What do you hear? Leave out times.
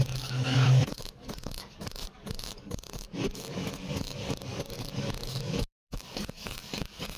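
MIG welding torch crackling and spitting as it lays a bead along a seam in thin sheet steel, the arc starting and stopping in an irregular run of crackles.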